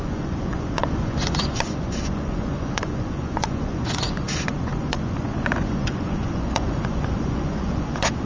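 Camera shutters clicking at irregular intervals, about seven sharp clicks in all, over a steady low rumble.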